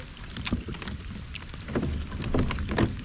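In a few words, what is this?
fish splashing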